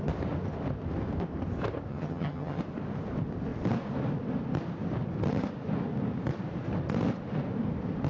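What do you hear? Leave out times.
Daytime aerial fireworks: a dense, continuous barrage of bursting shells, with many sharp cracking reports over a steady rumble.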